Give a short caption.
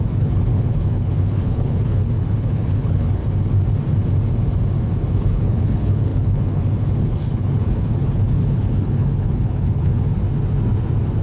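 Car being driven, heard from inside the cabin: a steady low rumble of engine and road noise.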